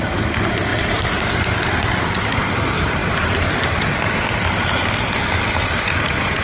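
HO-scale brass model electric locomotive running along the track: a steady low hum from its Canon EN22 can motor driving the worm shafts through spring belts, with scattered light clicks.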